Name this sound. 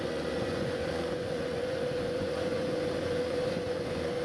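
crop sprayer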